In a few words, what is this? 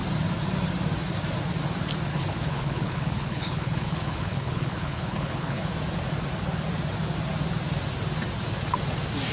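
vehicle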